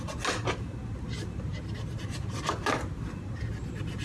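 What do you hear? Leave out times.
Kitchen knife peeling and slicing a firm, not very ripe mango on a plastic cutting board: irregular sharp knocks of the blade meeting the board, about fifteen of them.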